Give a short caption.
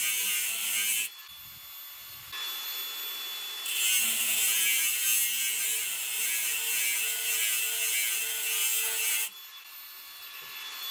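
Makita angle grinder with a cut-off disc cutting through saw-blade steel: steady grinding noise with a high whine.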